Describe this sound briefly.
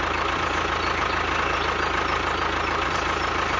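Tractor engine idling steadily.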